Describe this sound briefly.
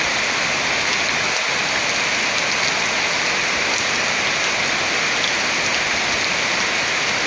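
Steady rain falling on foliage, grass and paving stones.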